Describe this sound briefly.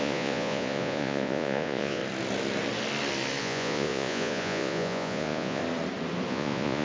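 Several 450cc four-stroke single-cylinder flat-track motorcycles racing together, their engines overlapping and repeatedly rising and falling in pitch as riders roll off for the turns and get back on the throttle.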